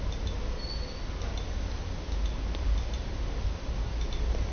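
Computer mouse clicking: a scattered series of faint, irregular clicks as objects are picked one at a time, over a steady low hum.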